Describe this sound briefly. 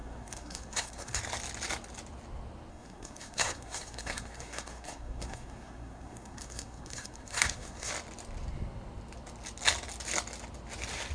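Foil trading-card pack wrappers being torn open and crinkled by hand, with cards handled between them.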